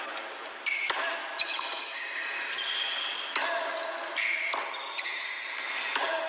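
Tennis point in play on an indoor hard court: a tennis ball is struck and bounces several times, sharp pops spaced about a second or so apart, with sneakers squeaking briefly on the court between them.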